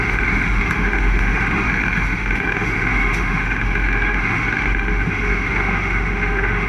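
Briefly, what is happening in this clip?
Driveline of a 2016 Polaris RZR 1000 heard from underneath while driving. Under the low running of the engine there is a high, many-toned whine, the front differential noise the owner is documenting on an almost new machine.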